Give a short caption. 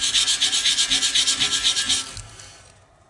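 Fine 800–900 grit wet-and-dry sandpaper rubbed by hand on a steel computer-case motherboard tray, scouring off rust spots. A few light scrapes come first.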